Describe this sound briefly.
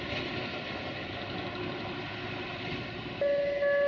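Level crossing warning signal sounding, a steady tone with a beep pulsing over it, and after a brief quiet gap the rumble of a rail maintenance vehicle and herbicide-spraying wagon running past on the track.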